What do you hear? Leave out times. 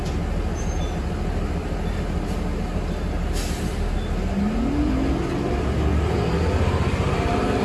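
Transit bus engine heard from inside the cabin.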